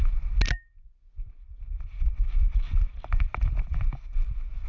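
Dog sprinting with a GoPro strapped to its back: quick uneven thuds of its paws and the camera rattling against the harness. A single sharp click and a brief drop-out come about half a second in.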